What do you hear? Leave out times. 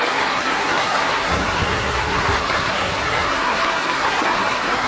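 Shallow rocky creek rushing and splashing over stones, a steady water noise.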